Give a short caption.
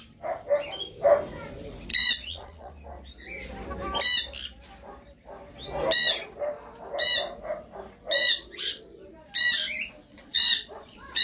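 Caged birds calling.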